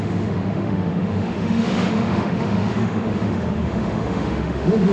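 Engines of several modified four-cylinder race cars running hard together as they race on a dirt track, echoing in an indoor stadium. Near the end one engine revs up and gets louder.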